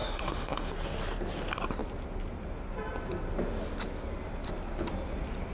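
Road traffic runs steadily with short car-horn toots near the start, about halfway and near the end, over scattered wet slurping and mouth clicks as noodles are eaten straight off plates.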